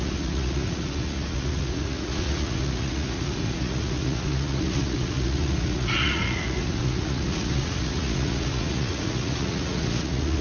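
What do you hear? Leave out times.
A steady loud hiss over a low, even drone.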